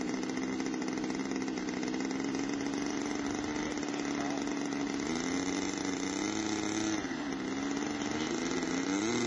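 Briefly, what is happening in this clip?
A model aircraft engine running steadily at high revs.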